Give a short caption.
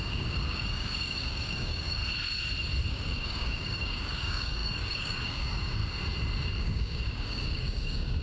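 Jet engines of F-15C Eagle fighters at taxi power: a steady high-pitched whine over a low rumble.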